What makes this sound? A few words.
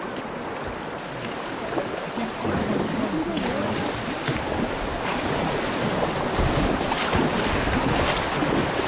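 river rapids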